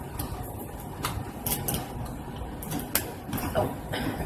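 Scissors snipping through king crab leg shell: a handful of short, sharp clicks at irregular intervals.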